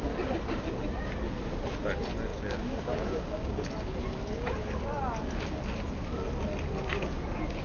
Cherry blossoms in the Japanese garden. May 6, 2022. The entry was made in front of the entrance to the garden.